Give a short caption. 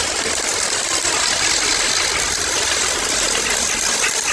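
Stick-welding arc crackling and sputtering as an electrode lays weld onto an excavator track roller shaft, building up the worn shaft.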